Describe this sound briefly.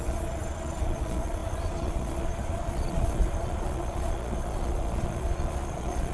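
Bicycle riding noise: wind rumble on the microphone and a steady hum from the moving bike, with a few small bumps.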